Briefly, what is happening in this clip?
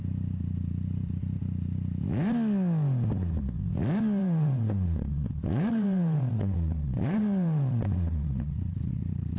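Yamaha MT-09 Tracer's three-cylinder engine through an Akrapovic exhaust, idling.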